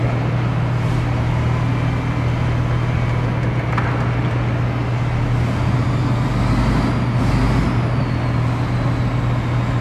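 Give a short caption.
A wheel loader's diesel engine runs steadily as it pushes a dead loader along.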